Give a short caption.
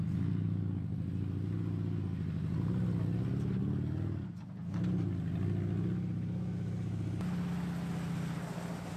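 VW Vanagon Syncro van driving, its engine running steadily under load and wavering in pitch as it speeds up and eases off. The sound changes abruptly a few times.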